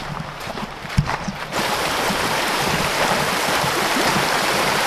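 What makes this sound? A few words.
stream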